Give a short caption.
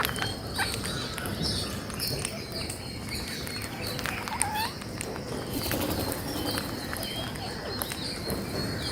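Rose-ringed parakeets feeding on seed: scattered short high chirps and calls, with frequent sharp clicks of beaks picking and cracking seed on the concrete ledge, over steady low background noise.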